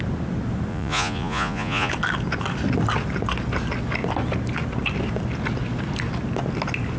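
Close-up biting and chewing of crispy breaded chicken fries (pretzel-crumb coated): a first bite about a second in, then a run of small irregular crunches as the crisp breading is chewed.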